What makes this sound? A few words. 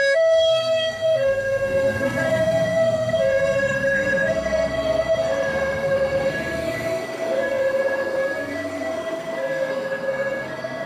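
ambulance siren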